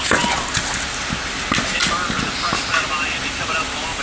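A sharp thump about a third of a second in, then several lighter, irregular knocks and taps.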